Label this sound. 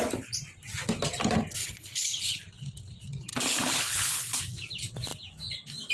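bird seed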